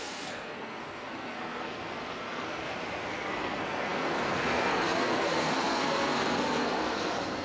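Tangara double-deck electric train at the platform: a short sharp hiss near the start, then a steady whooshing noise that swells to its loudest about two thirds of the way through and eases near the end.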